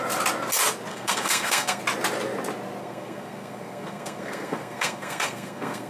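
Sharp plastic clicks and knocks from a Nerf blaster being worked and fired at plastic knockdown targets: a quick run of five or six clicks starting about half a second in, the first the loudest, and a few more spaced out near the end.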